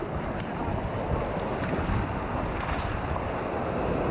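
Surf washing over shallow beach water and wind buffeting the microphone, with water splashing as a hooked shark is dragged through the wash.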